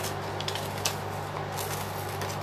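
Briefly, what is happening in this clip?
Scissors snipping through magazine paper, a scattered run of short crisp cuts with the paper rustling, over a steady low hum.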